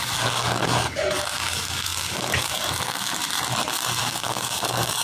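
Stick (arc) welding on steel: the electrode's arc crackling and sizzling steadily, with brief dips about a second in and near the end.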